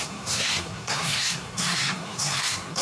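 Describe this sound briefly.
A spoon scraping and clinking against a stainless steel bowl while sev coated in jaggery syrup is stirred.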